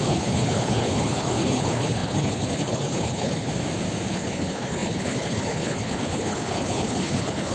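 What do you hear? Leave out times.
Waterfall and rapids rushing close by: a loud, steady roar of falling white water.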